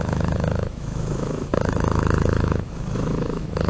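Domestic cat purring, a steady low rumble going in phases of about a second each with brief breaks between breaths.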